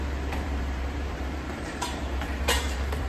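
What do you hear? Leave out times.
Outdoor ambience on a walk: a steady low rumble under a light hiss, with about five short sharp clicks or knocks scattered through.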